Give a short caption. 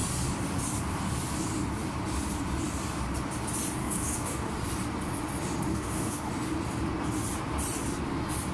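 MTR M-Train electric multiple unit running at speed through a tunnel, heard from inside the car by the doors: a steady, loud rumble of wheels and running gear with a flickering hiss.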